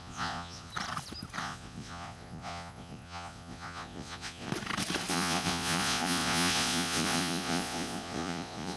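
A cross-country event horse's hooves beating on turf at a canter, in a steady rhythm of about two beats a second. About halfway through, the horse goes into water and the hoofbeats give way to louder splashing.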